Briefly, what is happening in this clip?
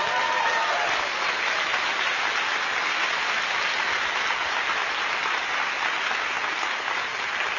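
A large audience in a lecture hall applauding.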